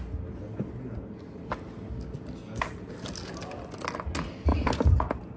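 Scattered soft clicks and knocks of small plastic toy game pieces being handled, with a brief cluster of louder knocks near the end.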